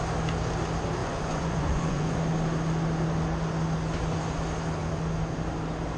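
A steady low mechanical hum over an even rushing noise, typical of a large indoor hall's ventilation fans. The hum weakens about five and a half seconds in.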